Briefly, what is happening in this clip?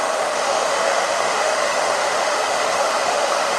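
Handheld hair dryer blowing steadily over wet acrylic pour paint.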